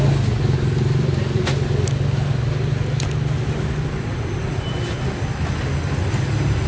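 An engine running steadily nearby, a continuous low hum, with a few faint ticks over it.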